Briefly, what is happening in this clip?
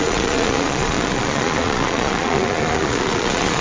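Three-car Class 172 diesel multiple unit arriving along a platform and slowing to a stop, its diesel engines and wheels running steadily.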